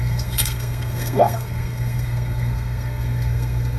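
A steady low hum, with a faint click from a plastic tube cross-stitch frame being turned on its stand.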